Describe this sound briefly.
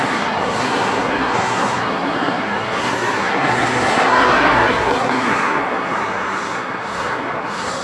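Street traffic with a passing vehicle.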